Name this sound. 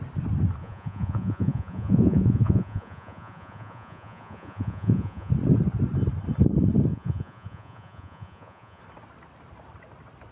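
wind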